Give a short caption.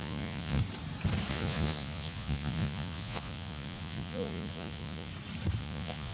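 Outdoor ambience: a steady hiss with faint, broken voices.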